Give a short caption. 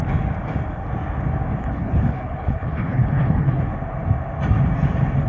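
Pair of coupled yellow SNCF diesel locomotives running light past, a steady low engine rumble.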